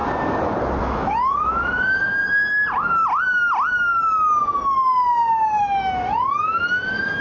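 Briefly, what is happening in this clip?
Fire engine's diesel running as it pulls out, a steady rumble with slow swells.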